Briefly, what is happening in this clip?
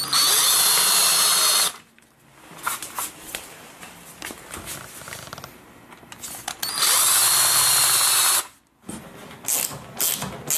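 A power drill runs in two short bursts while drilling holes.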